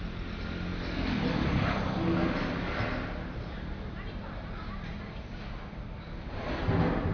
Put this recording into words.
Traffic Sound, Construction Sound, In the square outside the community, Sony PCM D50+ Soundman OKM II